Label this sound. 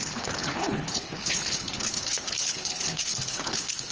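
rustling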